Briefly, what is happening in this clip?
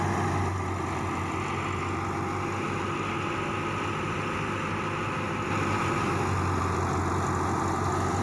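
Tractor-driven wheat thresher running steadily under load, the tractor's diesel engine and the spinning threshing drum making a constant drone with a strong low hum.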